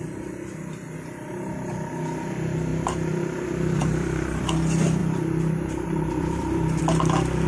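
A steady low hum, like a motor running, that grows gradually louder. Over it come a few sharp clicks and scrapes of a plastic trowel working potting soil, the busiest about three-quarters of the way in.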